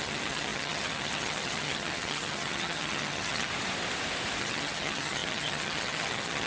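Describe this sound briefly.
Heavy rain falling steadily on the ground and surfaces.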